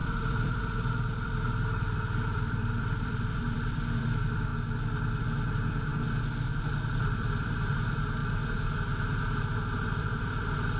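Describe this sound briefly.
Motorcycle engine running at a steady cruise, its pitch shifting a little a few times, over an even rush of wind and road noise.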